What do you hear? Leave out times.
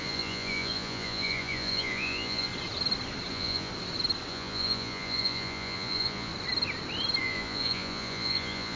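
Forest ambience: a steady chorus of insects.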